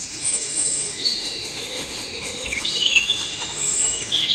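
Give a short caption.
A chorus of songbirds singing.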